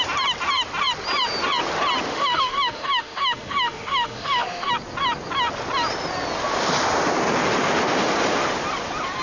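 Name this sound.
gulls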